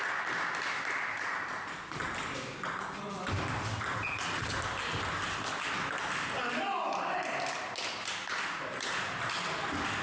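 Table tennis rally: a celluloid-type ball clicking sharply off bats and table over and over, with more ball clicks from other tables in play in the same hall. Voices in the background.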